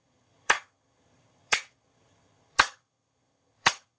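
Slow, single hand claps, four in all, evenly spaced about a second apart, over a faint low hum.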